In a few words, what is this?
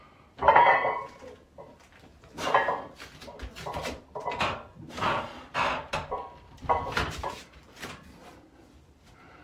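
breathing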